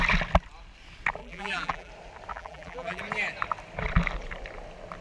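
A man talking over the steady bubbling and sloshing of water in a whirlpool bath, with a couple of louder splashy bursts close to the microphone.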